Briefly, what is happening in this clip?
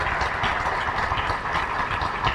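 Audience applause: many hands clapping in a steady, even patter.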